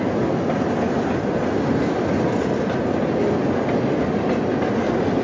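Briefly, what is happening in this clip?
Loaded iron-ore hopper cars of a freight train rolling past, a steady, loud noise of steel wheels on rail.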